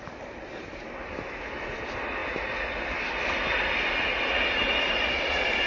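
Distant passenger train running along a rail line across open fields, its noise growing steadily louder as it comes nearer, with a faint high whine.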